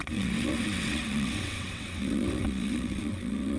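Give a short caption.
Can-Am ATV engine heard from on board, its revs climbing and dropping again and again as the quad is driven hard, with scattered knocks and clatter from the machine.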